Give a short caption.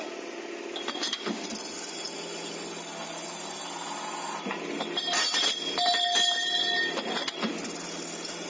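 Automatic double-end pipe chamfering machine running with a steady motor hum.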